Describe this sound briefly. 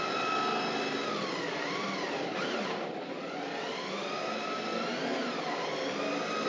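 Yokomo YD-2Z RC drift car's electric motor whining, its pitch rising and falling with the throttle, over tyres scrubbing across a polished concrete floor as the car drifts.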